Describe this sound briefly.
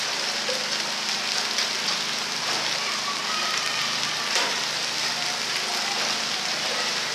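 Heavy rain pouring onto a flooded flat rooftop: a steady hiss with a dense patter of drops splashing into the standing water.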